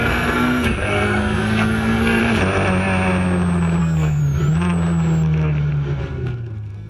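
Ford Fiesta R2 rally car's 1.6-litre four-cylinder engine heard from inside the cabin, running at fairly steady revs with small rises and dips in pitch and brief drops about one and two and a half seconds in. It fades out near the end.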